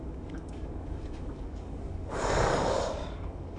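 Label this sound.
breath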